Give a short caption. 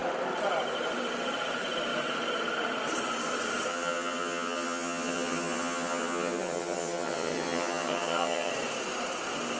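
Wood lathe running steadily with the spinning workpiece being worked by hand: a continuous hum and hiss whose pitch wavers slightly over the stretch.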